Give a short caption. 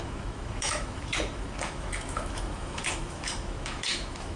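Metal spoon clinking and scraping against a ceramic plate while curry rice is eaten from it: scattered, irregular sharp clinks, a few close together at times, over a quiet room.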